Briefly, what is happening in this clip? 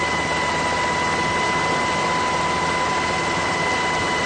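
Aircraft turbine engines running steadily: a constant high whine over a broad, even rush of engine noise.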